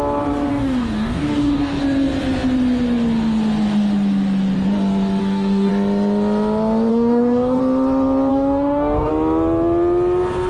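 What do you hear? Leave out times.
Sport motorcycle engine running hard on a race track, with wind rushing over the bike-mounted microphone. The engine note falls slowly as the bike slows for a corner.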